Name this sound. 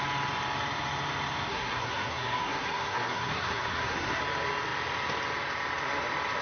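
disc sander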